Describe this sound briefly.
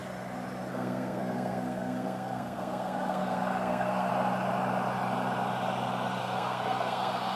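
A motor running steadily.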